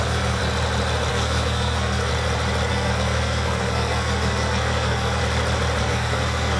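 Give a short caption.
Tractor engine idling steadily.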